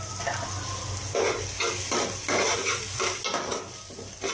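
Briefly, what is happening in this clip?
Chopped onion, garlic, ginger and chili sizzling steadily in hot oil in a metal pot, with a spoon scraping and knocking against the pot in irregular bursts as they are stirred.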